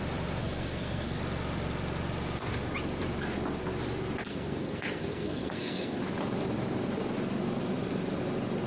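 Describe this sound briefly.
Bus engine running, heard from inside the passenger saloon as a steady low drone.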